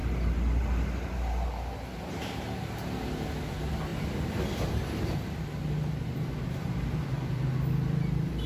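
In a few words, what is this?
scooter engine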